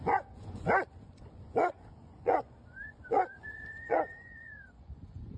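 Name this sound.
dog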